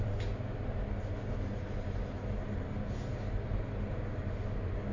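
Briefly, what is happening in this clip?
A steady low hum, with coloured pencil faintly scratching on paper and a few light ticks.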